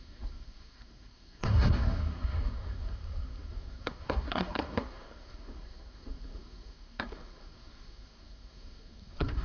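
Japanese aerial fireworks shells going off in the open: a loud boom with a long echoing rumble, a quick run of about six sharp cracks a few seconds later, a single crack, then another loud boom with echoing rumble near the end.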